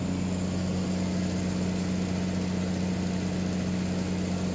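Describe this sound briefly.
Katolight 110 kVA generator set's engine running at a steady, unchanging speed, a constant low drone with no misses. It runs smoothly now that it has been got going again.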